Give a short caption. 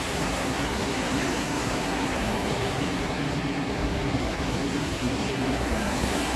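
Steady wash of pouring rain under a road bridge, with cars hissing past on the wet road.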